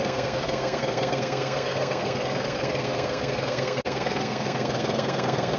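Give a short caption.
PVC pipe factory machinery running with a steady hum.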